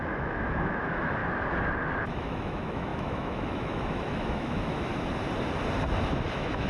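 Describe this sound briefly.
River whitewater rushing in a steady, loud wash of water noise, with wind and spray buffeting the microphone.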